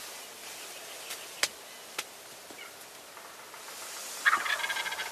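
A wild turkey tom gobbling once, a rapid rattling call about four and a half seconds in. Two faint sharp clicks come earlier.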